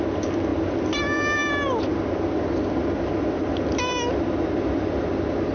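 Calico cat meowing at birds outside the window: a call trailing off at the start, a longer call about a second in that drops in pitch at its end, and a short call about three and a half seconds in.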